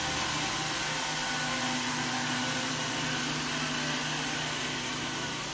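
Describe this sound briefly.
iRobot Roomba s9+ robot vacuum running as it drives across a wood floor.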